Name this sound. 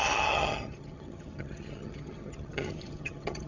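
breath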